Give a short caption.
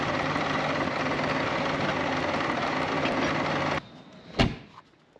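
Solis 50 compact tractor's diesel engine running as its front loader carries a bulk bag of feed.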